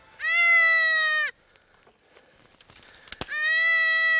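Newborn feral goat kid bleating twice, two long high calls of about a second each, with a short sharp click between them.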